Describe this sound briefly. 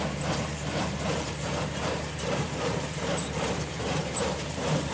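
Tractor diesel engine running steadily while powering a CAM Shaktiman square baler, with the baler's fast, even mechanical clatter on top.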